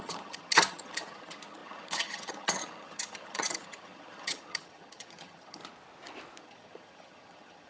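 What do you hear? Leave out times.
Scattered light metallic clicks and taps of a motorcycle engine's cam chain and camshaft sprocket being handled and seated by hand, the chain links clicking on the sprocket teeth.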